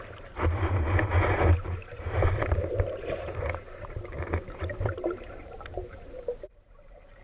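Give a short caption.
Muffled underwater sound through a hand-held camera's waterproof housing: water gurgling and sloshing, with a few sharp knocks from the housing being handled.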